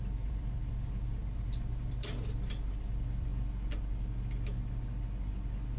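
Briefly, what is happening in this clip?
Scattered sharp metallic clinks and taps of thin stainless steel rod being handled and bent by hand.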